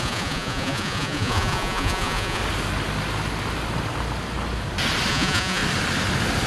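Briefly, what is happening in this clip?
Steady wash of heavy rain and floodwater, with cars driving through deep water on the road and their tyres splashing.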